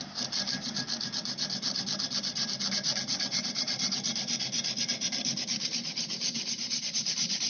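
Emery cloth rubbed rapidly back and forth around a steel refrigeration tube, a steady run of quick scraping strokes with a bright hiss. The tube is being scoured bare and clean so it can be brazed without leaks.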